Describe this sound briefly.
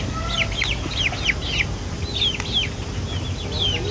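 Birds chirping.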